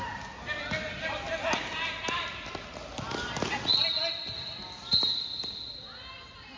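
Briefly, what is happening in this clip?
Basketball being dribbled on a hardwood-style gym court amid players' shouts and sneaker squeaks during live play.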